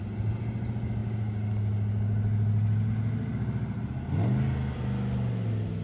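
Ford Mustang race car's engine running as it drives off, with a short rising rev about four seconds in. The sound fades near the end.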